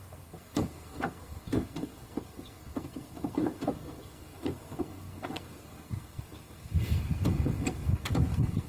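Scattered light clicks and taps of hands working a VW Mk4 GTI's door handle and its wire release cable inside the open door. From about six and a half seconds in, the handling gets busier and louder.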